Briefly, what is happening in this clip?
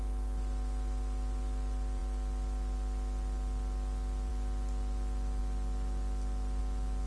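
Steady electrical mains hum, a strong low drone with a ladder of fainter higher hum tones above it, picked up by the recording chain. It carries on unchanged under everything.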